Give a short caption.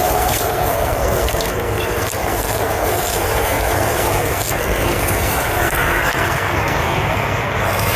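Two women talking quietly outdoors over a steady low hum, with a few faint light clicks and rustles.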